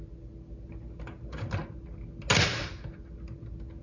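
LEGO Technic plastic parts giving one sharp clack about two and a half seconds in, with a few faint clicks of the pieces being handled around it.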